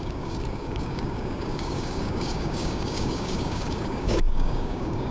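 Camping gas canister stove burner running with a steady rumbling hiss under a pan of egg. There are faint clicks of chopsticks stirring starch water in a small plastic cup, and one low thump about four seconds in.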